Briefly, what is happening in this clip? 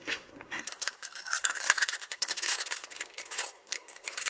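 An empty aluminium beer can being cut open: a knife blade pierces and scrapes the thin can wall in a few short bursts.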